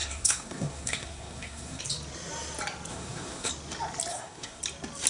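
Eating sounds: scattered light, wet clicks of chewing and mouth noises, with the odd soft tap of a fork picking up chopped salad.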